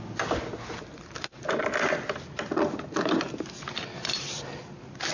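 Steel bar clamps clinking and clicking as they are handled and worked, an uneven scatter of small metallic clicks and knocks with one sharp, louder clank about two seconds in.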